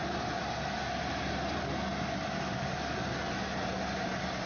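LNER A4 steam locomotive moving slowly tender-first along the track, a steady rumble and hiss with no separate beats.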